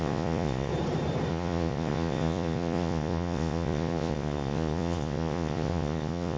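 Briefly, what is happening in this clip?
Scania Enviro 400 double-decker bus running at a steady cruise, heard from inside the passenger saloon: a constant low engine hum under tyre and road noise.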